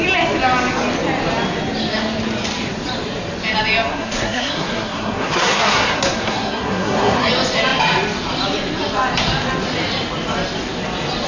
Velissariou, Corfu, Greece - Velissariou Square - Πλατεία Βελισσαρίου
Locals chatting. A motorbike's engine in the background.
Kerkira, Greece, 17 April 2019